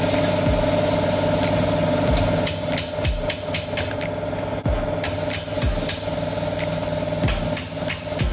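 Hammer striking a metal strip clamped in a bench vice to bend it over the jaws: irregular sharp metallic blows, a few at first and then frequent from about two seconds in, over a steady background hum.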